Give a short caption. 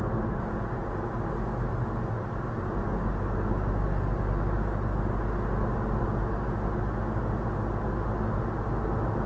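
Steady road and engine noise inside a car's cabin while cruising at motorway speed, an even rumble with a low hum.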